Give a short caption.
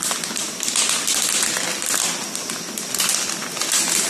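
Chicken pieces cooking in spiced oil in a black pot: an irregular crackle and sizzle, with bursts of clicking and scraping as a flat spatula stirs them.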